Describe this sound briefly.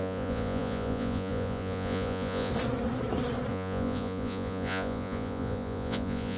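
Wild honeybees buzzing steadily around their raided nest, a faint continuous hum. A few small clicks and crackles break in now and then.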